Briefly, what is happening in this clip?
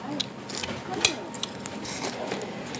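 Jjajangmyeon noodles being slurped and chewed, with short hissy slurps.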